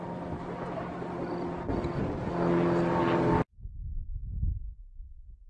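Helicopter engine and rotor running steadily overhead, a drone mixed with wind noise that cuts off abruptly a little under three and a half seconds in. Low, gusty wind buffeting the microphone follows.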